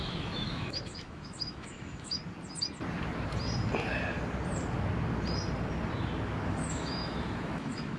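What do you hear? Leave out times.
Small songbirds chirping repeatedly in short high calls, over a steady low background rumble.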